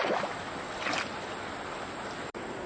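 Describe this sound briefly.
Short, irregular water splashes in shallow water among a heap of submerged ferns and branches, a dozen or so.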